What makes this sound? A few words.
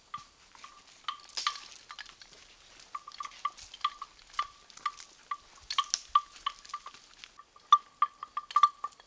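animal bell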